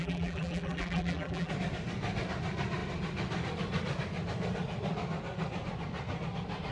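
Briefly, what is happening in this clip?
Steam-hauled train of coaches rolling past on a mountain rack railway, wheels clattering on the track.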